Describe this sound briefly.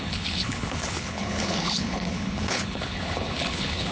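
Outdoor ambience.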